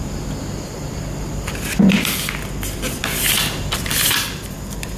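A sheet of A4 paper rustling and swishing as hands press and smooth a lengthwise fold flat on a table. A soft thump comes about two seconds in, followed by several short sliding strokes.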